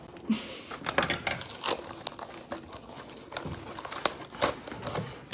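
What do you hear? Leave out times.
Paper and cardboard rustling and scratching as triangles are traced with a pencil and cut out with scissors.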